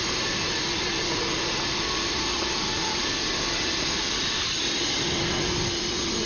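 Wood-Mizer LT15 portable band sawmill running steadily, a constant machine noise with a faint low hum, as the saw head travels along the log.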